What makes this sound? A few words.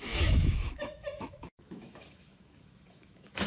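thump and laughter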